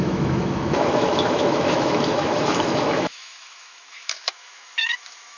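Steady rush of hot water for about three seconds, then it cuts off sharply, followed by a few faint clicks.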